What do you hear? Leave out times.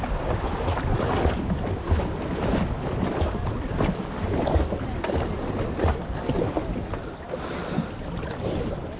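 Sea-Doo jet ski underway: engine running beneath heavy wind buffeting on the microphone, with water splashing against the hull.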